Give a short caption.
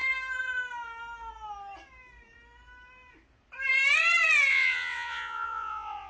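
A cat yowling in three long, drawn-out howls, each falling in pitch as it trails off.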